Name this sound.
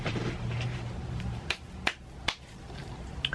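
clicks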